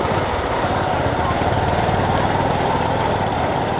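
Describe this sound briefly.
Petrol station fuel dispenser pumping petrol into a motorcycle tank.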